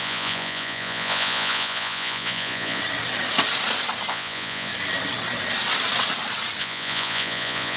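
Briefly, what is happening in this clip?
Shark Rotator upright vacuum running on carpet, its motor whining steadily under a rush of air, sucking up scattered debris with a crackling crunch.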